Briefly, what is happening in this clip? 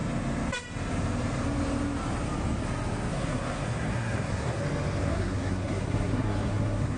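Diesel engine of a Hino 500 tractor unit pulling a loaded container trailer up a steep grade.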